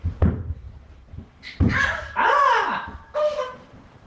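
Two loud dull thunks about a second and a half apart, like hands or feet hitting carpeted wooden stairs as a toddler climbs, followed by a short vocal sound that rises and falls in pitch and a brief second one near the end.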